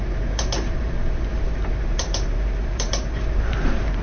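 Three short double clicks of buttons being pressed, spaced roughly a second apart, over a faint steady low hum.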